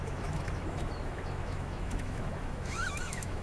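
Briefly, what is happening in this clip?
Steady low hum and rumble of a small fishing boat at sea.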